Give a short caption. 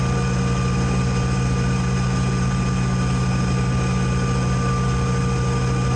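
Cabin noise of a Bombardier CRJ-900LR taxiing, its rear-mounted General Electric CF34 turbofans running at taxi idle: a steady low drone with a thin, steady whine above it.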